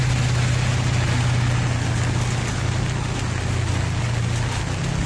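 Motorcycle engine running steadily in heavy rain, with the hiss of rain on the wet road.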